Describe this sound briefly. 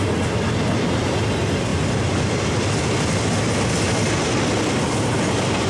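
A loaded rail train's flatcars, stacked with welded rail, rolling steadily past. Their steel wheels make a continuous loud rumble on the track, with light clicking over the rail joints.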